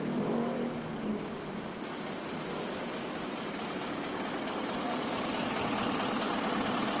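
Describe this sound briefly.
Mitsubishi Fuso tractor head's 8M20 V8 diesel engine idling steadily.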